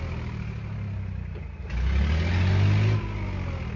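Heavy off-road truck's engine running hard in the mud, revving up about two seconds in for roughly a second, then dropping back.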